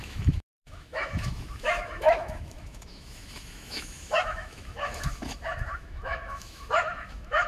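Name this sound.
dog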